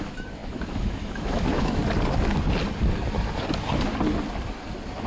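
Mountain bike riding down a dirt trail: tyre roll and the bike rattling over the rough ground with frequent sharp knocks, under heavy wind buffeting on the microphone.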